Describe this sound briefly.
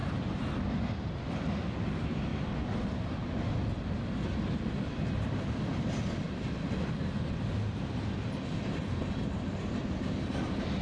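CSX mixed freight train rolling past close by: the steel wheels of flatcars and boxcars running over the rails in a steady, loud rumble, with occasional clicks.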